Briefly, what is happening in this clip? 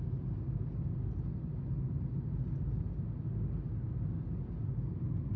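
Steady low rumble of a car driving at a constant pace: engine and tyre noise as heard inside the car.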